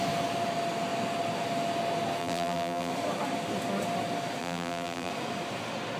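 Steady interior hum of a stopped Iyotetsu 3000-series electric train car, with one thin, steady whine running through it.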